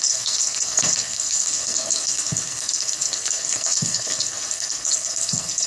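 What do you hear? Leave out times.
Hot oil sizzling in a kadai, a steady frying hiss with many small crackles, as chopped garlic, green chilli and freshly added chopped onion fry.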